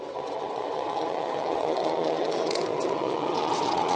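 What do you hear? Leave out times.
Sound-fitted Hornby OO gauge Class 60 model diesel locomotive: its DCC decoder plays the Howes Class 60 diesel engine sound through an EM1 and a bass-enhanced speaker, a steady engine drone growing steadily louder as the loco approaches.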